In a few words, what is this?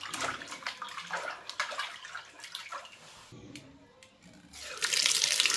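water tap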